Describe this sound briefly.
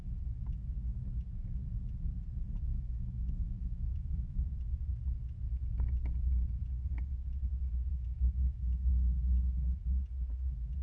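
Steady low rumble of a Dodge Ram pickup's engine and exhaust, heard from inside the cab while driving, with a few faint clicks.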